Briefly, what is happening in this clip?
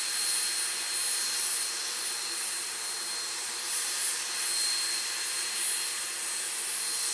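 Western Maryland Shay No. 6, a three-truck geared steam locomotive, standing with steam hissing steadily.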